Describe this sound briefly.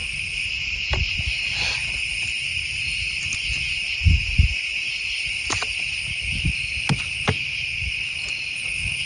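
Steady chirring of night insects such as crickets, with scattered soft clicks and knocks from a mini canister shell being loaded into its launch tube.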